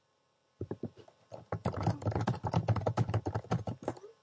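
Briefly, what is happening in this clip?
Typing on a computer keyboard.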